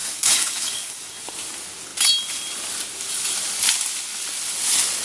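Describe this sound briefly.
People pushing on foot through dense bamboo and dry undergrowth: leaves and stems rustle and brush, with many irregular sharp snaps and crackles of dry canes breaking underfoot.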